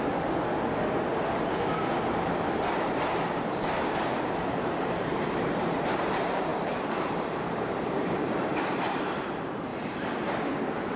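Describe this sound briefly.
New York City subway train running along an underground station platform.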